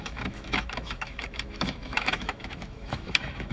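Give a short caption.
Irregular clicks and light knocks of parts being handled and fitted, over a steady low hum.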